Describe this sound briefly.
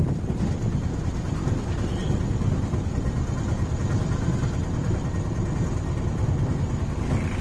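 Auto-rickshaw on the move, heard from inside its open cabin: the engine running steadily under loud road and wind noise.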